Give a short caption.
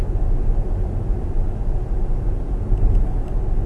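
Steady low road and tyre rumble inside the cabin of a moving Tesla Model S P90D electric sedan.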